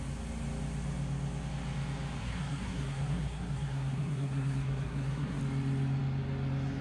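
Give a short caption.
Red stand-on zero-turn mower's engine running steadily while mowing, with slight dips in pitch now and then.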